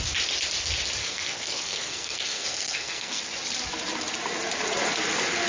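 Steady rain falling on paving and plants, a hiss dotted with many individual drop hits. In the last couple of seconds it changes to a smoother, higher hiss of rain on a wet street.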